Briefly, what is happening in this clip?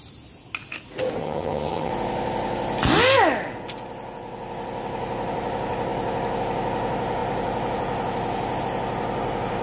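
Pneumatic (air-driven) orbital sander with a soft interface pad dry-sanding a car's clear coat.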